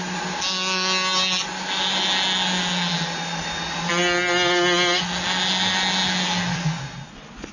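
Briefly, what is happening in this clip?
Handheld rotary carving tool running, its bit grinding into a small wooden carving piece in five bursts of louder whining grind between steadier running.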